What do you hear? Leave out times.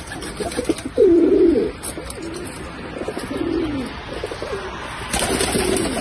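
A flock of domestic pigeons cooing, many overlapping coos repeating throughout.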